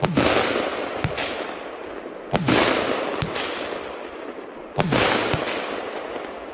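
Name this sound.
firework cake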